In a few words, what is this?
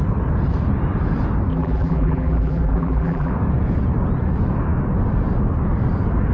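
ambient noise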